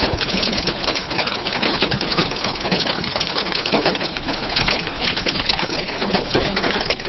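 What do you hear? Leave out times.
Hailstorm: hailstones pelting down on the car and the ground in a dense, unbroken clatter of small hits mixed with the hiss of heavy rain.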